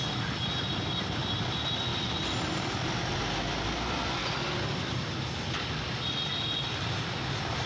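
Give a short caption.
Steady urban road traffic noise: motorbike and car engines idling and passing, with short high tones coming and going.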